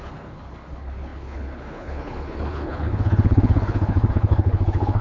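Royal Enfield Himalayan 411's single-cylinder engine running. A low rumble grows louder, and from about two and a half seconds in it becomes a loud, rapid, even pulsing.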